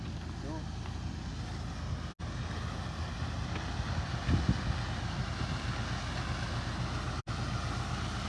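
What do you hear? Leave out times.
Ready-mix concrete truck running steadily with its drum turning, as wet concrete slides down the chute into a column footing form.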